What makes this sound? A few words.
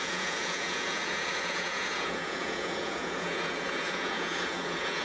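blowtorch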